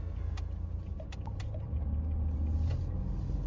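Low, steady rumble of a Toyota HiAce van driving slowly, heard from inside the cab, with a few light clicks.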